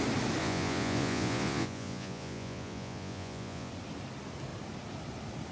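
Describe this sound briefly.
Water of a stream rushing over rocks, a steady rushing noise.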